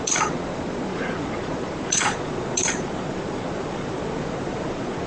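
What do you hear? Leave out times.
Computer mouse clicking: about five sharp clicks spread irregularly, with a couple of fainter ones, over faint room tone.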